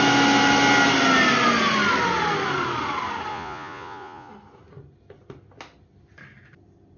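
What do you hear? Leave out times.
Electric stand mixer with a wire whisk whipping a labneh, egg-yolk and kaymak cream.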